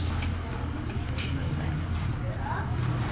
R.Sidi Abdelaziz, Marrakesch, Marokko - street ambience
sitting at a corner in Rue Sidi Abdelaziz, listening to the street activity
(Sony D50, DPA4060)